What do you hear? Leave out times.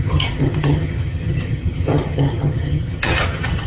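Raw chicken breast being cut into strips on a ceramic plate, the blade clicking and scraping against the plate several times.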